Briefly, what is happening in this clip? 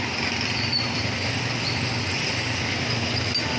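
A few light metallic clicks and taps as a front brake caliper and its disc pads are handled by hand, over a steady low background hum.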